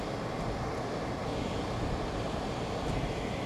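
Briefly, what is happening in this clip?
A four-wheel drive driving on beach sand, heard from inside the cab: a steady rumble of engine and tyres with wind noise.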